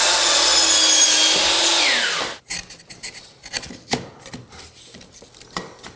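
Power miter saw cutting through an engineered hardwood plank, its motor winding down about two and a half seconds in. After that come light knocks and clicks as the cut click-lock plank is set into place on the floor.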